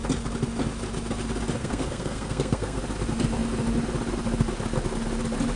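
Wet concrete pouring out of a crane-hung concrete bucket into a foundation form: a dense, gritty splattering with a few sharper knocks, over the steady hum of a construction machine's engine.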